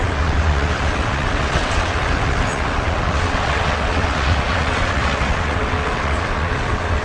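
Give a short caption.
Steady jet engine noise from aircraft taxiing, a continuous rumble and hiss with no pauses.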